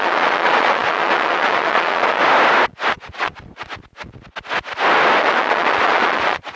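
CB radio receiver hissing with static on a skip-conditions channel, steady for about three seconds, then breaking up into choppy bursts and short dropouts as the squelch opens and shuts on a weak, fading signal. It cuts out completely for a moment shortly before the end, then the hiss returns.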